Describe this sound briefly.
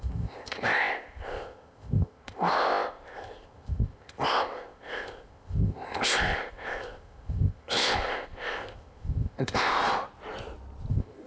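A man breathing hard in time with kettlebell Romanian deadlift reps.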